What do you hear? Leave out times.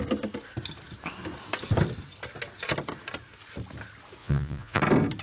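Irregular knocks, clunks and rustling of fishing gear handled in a boat as a landing net is grabbed and swung out.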